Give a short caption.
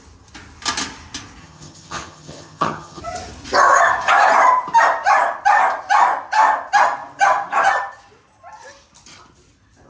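Young XL bully dogs barking in a kennel.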